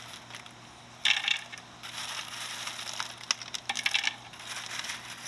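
Handfuls of Biohome Ultimate filter media pellets scooped from a plastic basket and dropped into an Eheim 2217 canister filter, clinking and clattering against each other. The clatter comes in bunches, the loudest about one and a half seconds in and again around three and a half seconds in, with lighter clicks between.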